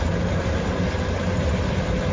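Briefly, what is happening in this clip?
Gleaner R75 combine running with its threshing and rear straw-chopper drives engaged: a broad mechanical rush.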